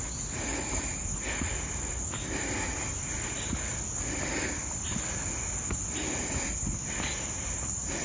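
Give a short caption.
A steady, high-pitched insect chorus that grows gradually louder, with a walker's soft footsteps at an even walking pace underneath.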